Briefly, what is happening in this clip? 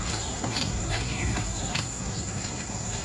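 Outdoor ambience: a steady high-pitched insect drone with scattered bird chirps and a few short rising calls over a low background rumble.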